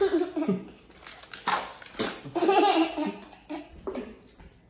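A plastic sauce squeeze bottle sputters out a fart-like noise at the start, then a young boy laughs in repeated bursts.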